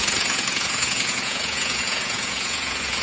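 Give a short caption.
Powered demolition hammer chiselling rapidly into concrete, breaking it up around a buried pipe.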